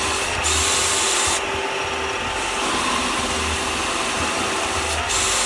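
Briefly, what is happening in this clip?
Metal lathe running while a cordless drill rigged to the top-slide handwheel drives the feed, turning a taper on aluminum round stock.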